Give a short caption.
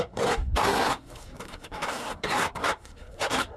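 Steel notched trowel scraping and combing cement tile adhesive across a concrete floor in quick repeated strokes, with short pauses between runs.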